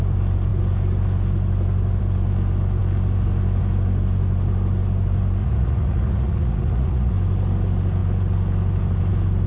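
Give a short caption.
Light single-engine airplane's piston engine and propeller running steadily at low taxi power, heard from inside the cockpit.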